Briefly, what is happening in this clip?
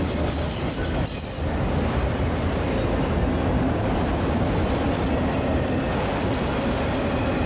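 Freight cars, autoracks and covered hoppers, rolling past close by: a steady loud rumble and clatter of steel wheels on the rails, with a faint wheel squeal at times.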